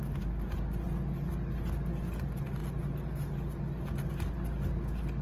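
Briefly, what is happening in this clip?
Steel rocker arms, spacers and washers of a solid-shaft rocker kit clinking and tapping as they are slid onto the rocker shaft by hand, over a steady low hum.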